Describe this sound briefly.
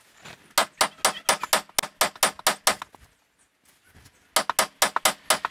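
Hammer tapping on the steering knuckle of a 2002 Chrysler PT Cruiser to knock the worn outer tie rod end out of the hub.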